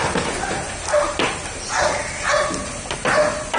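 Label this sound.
goat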